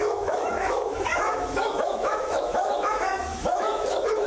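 A litter of young puppies yipping and whimpering over one another, with many short high calls overlapping without a break.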